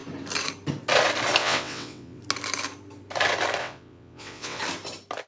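Ice cubes dropping into a tall drinking glass, clinking against the glass and each other in about six quick bursts. It cuts off suddenly just before the end.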